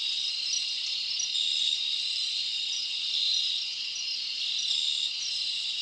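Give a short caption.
Steady chorus of chirping insects, high-pitched and continuous, with quick chirps repeating evenly over it.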